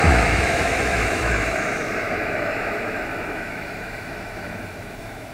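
A long, slow exhale: a steady breathy hiss that fades away gradually over several seconds. It is the drawn-out out-breath that closes a physiological sigh, a double inhale followed by a long exhale.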